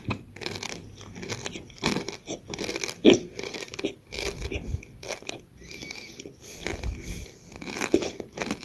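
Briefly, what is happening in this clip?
Sweets being crunched and chewed with the mouth right at the microphone, ASMR-style: many irregular, close crunches and wet chewing clicks.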